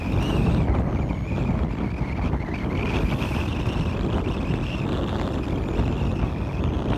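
Wind rushing over a phone's microphone held out of a moving car's window, over the steady hiss of tyres on a wet road.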